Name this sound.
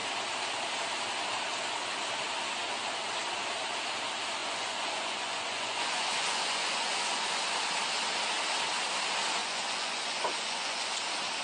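rain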